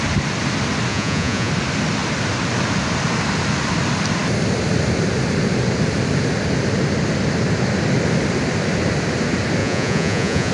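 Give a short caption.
Ocean surf breaking on a beach: a steady wash of waves, with some wind noise on the microphone.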